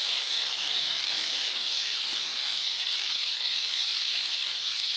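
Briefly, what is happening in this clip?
Snakehead fish deep-frying in hot oil in a wok.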